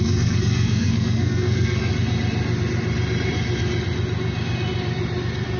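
Freight train of covered hopper cars rolling past at close range: a steady rumble and rattle of steel wheels on rail, easing slightly in loudness.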